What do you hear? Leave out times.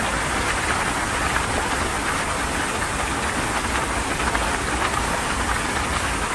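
A flash-flood torrent of muddy water rushing down a street: a dense, even rushing hiss that never lets up.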